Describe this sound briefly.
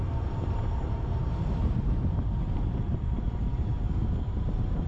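Wind buffeting the microphone on a moving 3000 W electric bike, over the faint steady whine of its motor.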